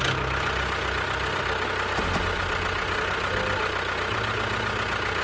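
Small electric motor of a DIY model running steadily with a dense whirring noise, starting abruptly.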